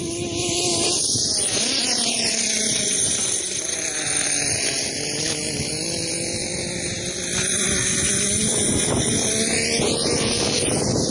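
Kyosho USA-1 nitro monster truck's O.S. 30VG engine running hard as the truck drives around, its pitch rising and falling with the throttle and its passes. It gets loud as the truck comes near about one and a half seconds in, drops off, then grows loud again near the end.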